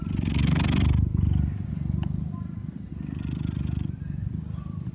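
Orange tabby domestic cat purring steadily, the mic held close against its fur. A brief louder swell of noise about a second in.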